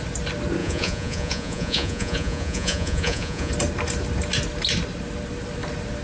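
Light, irregular clicks of a wrench and the loosened brass nozzle being handled at a 3D printer's hot end, over a faint steady hum.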